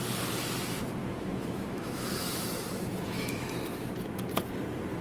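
A hand brushing and scraping through fresh snow on a window ledge: scratchy rustling in two stretches, one at the start and one about two seconds in, with a small click about four and a half seconds in.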